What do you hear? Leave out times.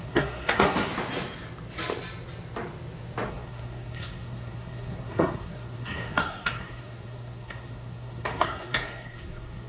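Metal kitchen utensils clinking and knocking against stainless-steel bowls and a flat griddle: a dozen or so sharp, irregular strikes, some ringing briefly, over a steady low hum.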